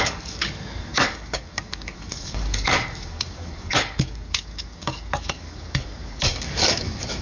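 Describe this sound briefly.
Meat cleaver chopping grilled chicken pieces on a granite cutting board.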